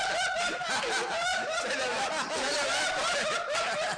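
Several men laughing at once into studio microphones, overlapping chuckles and giggles that carry on without a break.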